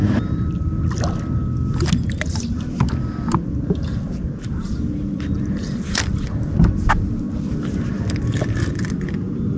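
Low steady hum of a bass boat's bow trolling motor, with scattered light clicks and knocks from rod and reel handling; the two sharpest clicks come about five and a half and six and a half seconds in.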